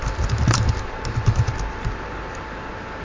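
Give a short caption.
Typing on a computer keyboard.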